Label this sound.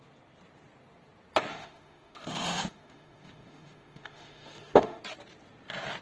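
trowel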